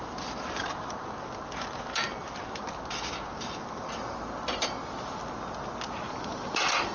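Glowing charcoal in a grill basket crackling and snapping, with scattered sharp pops over a faint steady hiss and a louder burst of snaps near the end.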